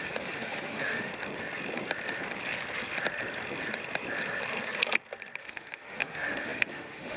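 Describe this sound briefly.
A cyclocross bike being ridden over a rough course, its tyres rumbling and the frame rattling, with sharp knocks from bumps and steady wind noise on the microphone.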